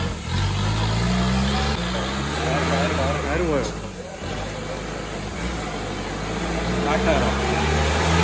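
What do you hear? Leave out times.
Off-road 4x4 jeep's engine revving hard and easing off again and again as it is driven over rough, muddy ground, the pitch climbing and dropping with each burst.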